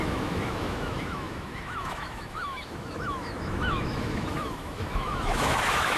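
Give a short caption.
A flock of waterbirds calling continuously.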